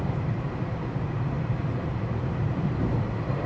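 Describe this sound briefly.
Running sound inside a JR West 227 series electric train's motor car (KuMoHa 227-68).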